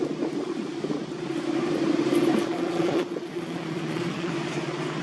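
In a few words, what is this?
vehicle engine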